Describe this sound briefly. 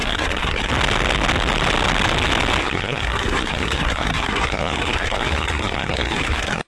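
Bass boat running at speed: very loud wind buffeting on the microphone over the outboard motor, one unbroken rush.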